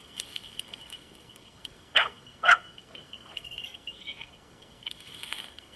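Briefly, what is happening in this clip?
Dachshunds baying at a wild boar they are holding at bay, in single barks.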